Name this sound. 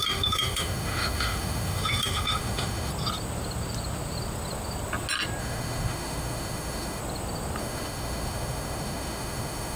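cutlery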